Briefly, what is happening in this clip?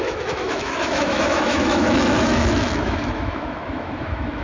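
Propeller warbird's piston engine in a flying display.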